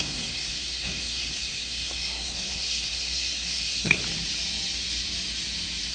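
Sliced onion pieces being laid by hand into a ceramic pot: faint soft handling sounds and one sharp click about four seconds in, over a steady hiss.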